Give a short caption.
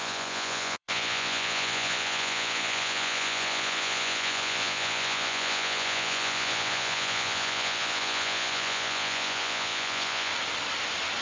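Wet concrete pouring from a truck-mounted mixer and sliding down long steel chutes, a loud steady rushing noise with a faint engine hum underneath.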